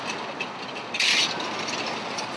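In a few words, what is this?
street traffic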